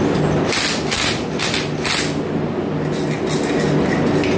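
Cordless power driver run in four short bursts on the bolts of a refrigeration suction filter drier shell cover, over a steady low hum.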